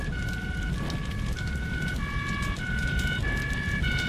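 Two-tone siren alternating between a higher and a lower note about every half second, over a low city rumble.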